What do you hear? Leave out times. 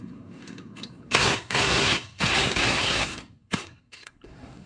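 Cordless impact wrench with a 19 mm impact socket hammering on the brake caliper bracket bolts in short bursts, working them loose.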